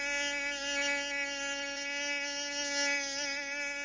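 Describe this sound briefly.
Mosquito buzzing in flight: one continuous, steady-pitched whine of beating wings that swells and dips slightly in loudness.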